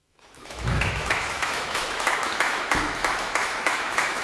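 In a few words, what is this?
applause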